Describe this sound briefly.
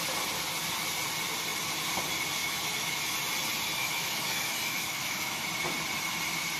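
Horizontal log band saw mill running steadily, its motor and band blade giving a constant mechanical drone with a faint high whine. A few light knocks sound over it.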